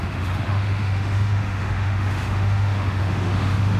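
A motor vehicle's engine running, a steady low hum that grows slightly louder about a second in.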